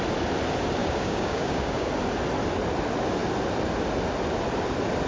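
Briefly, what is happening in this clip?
Mountain stream rushing steadily over a rocky bed.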